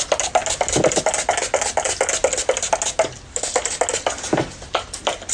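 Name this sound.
spray bottle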